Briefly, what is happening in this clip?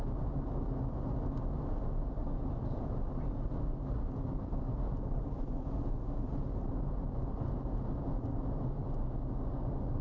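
Steady road and engine noise of a car cruising at highway speed, heard from inside the cabin: a low, even rumble of tyres and engine.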